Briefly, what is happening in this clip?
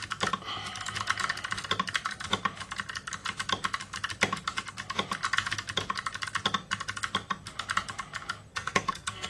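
Computer keyboard typed on rapidly and continuously during a speed-typing test: a fast, uneven stream of key clicks.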